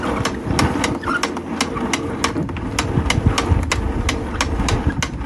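Spring-loaded retractable hose reel paying out as the hose is pulled, its latch clicking about three times a second over the low rumble of the turning drum and sliding hose.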